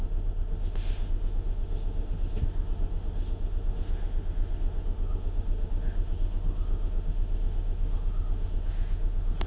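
Steady low background rumble with a fluttering beat, like a motor or traffic, with a few faint short chirps and clicks from about three and a half seconds in.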